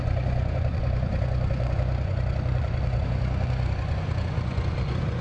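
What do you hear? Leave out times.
Large diesel tractor engines running steadily at an even speed, with no revving or pulls, a deep loud drone.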